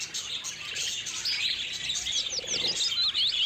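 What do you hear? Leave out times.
A flock of budgerigars chattering and warbling together: many overlapping quick chirps and trills at once, unbroken throughout.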